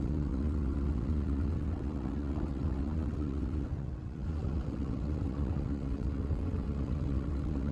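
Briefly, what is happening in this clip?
Engine and road noise of a moving vehicle running steadily.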